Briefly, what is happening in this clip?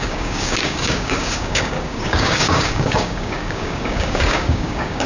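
Small metal cat-food tins being lifted out of a cardboard box and set down on and beside one another: an irregular run of clicks and knocks, with short stretches of rustling from the box.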